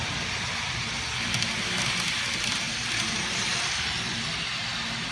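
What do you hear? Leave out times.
N gauge model trains running on the layout's track: a steady rolling hiss of wheels on rail and small motors.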